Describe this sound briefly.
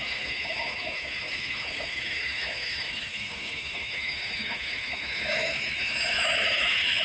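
Trailer-mounted air compressor running with a tractor hitched to it: a steady engine drone under a loud hiss.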